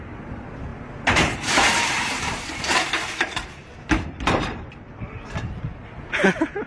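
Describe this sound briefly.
Glass side panel of an escalator shattering.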